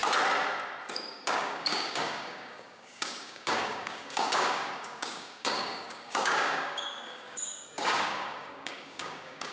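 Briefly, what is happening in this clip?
Squash racket striking the ball again and again.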